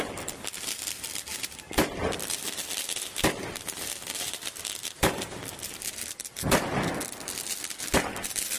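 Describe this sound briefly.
Cock brand sky shot firework firing its shots one after another.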